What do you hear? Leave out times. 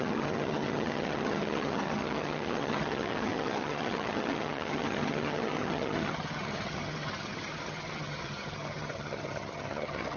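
MH-60S Sea Hawk helicopter hovering low overhead, its rotor and engines making a loud, steady noise. The sound shifts abruptly several times.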